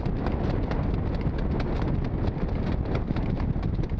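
A harness racehorse's hooves striking the dirt track in a quick, even rhythm at speed, heard from the cart right behind it, over a steady low rumble.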